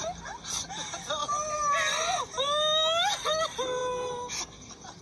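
A young woman's high voice making drawn-out, wavering whimpering cries that slide up and down in pitch, dying away near the end.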